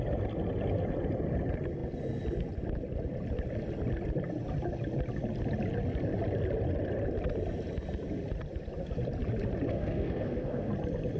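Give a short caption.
Steady, muffled underwater rush and gurgling as picked up by a GoPro in its waterproof housing, with the bubbling of scuba divers' exhaled breath.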